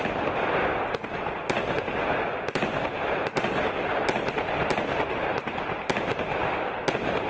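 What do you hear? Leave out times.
A 144-shot compound firework cake firing continuously: a dense stream of launches and aerial bursts, bang after bang.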